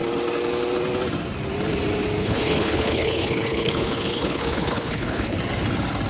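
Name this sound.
motorcycle engine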